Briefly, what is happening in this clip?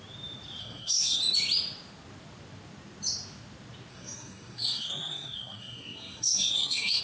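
Oriental magpie-robin singing.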